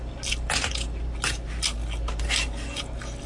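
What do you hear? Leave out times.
Chewing and mouth sounds of someone eating rice, with scattered soft clicks and a few louder ones from a plastic spoon against a plastic meal tray.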